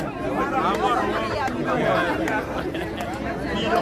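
Crowd chatter: many people talking and calling out at once close around, their voices overlapping throughout.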